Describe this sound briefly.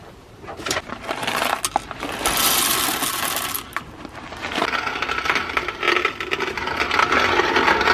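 Coffee beans poured into the brass hopper of a hand-crank box coffee grinder.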